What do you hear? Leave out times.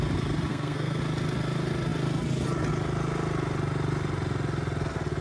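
Motorcycle engine running at a steady, even pitch while riding.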